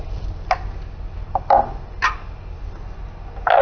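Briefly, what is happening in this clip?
Short sharp clicks and knocks of clear plastic chocolate moulds being handled and set down on a granite worktop, about half a dozen in all.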